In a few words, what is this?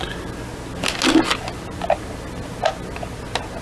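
plastic bag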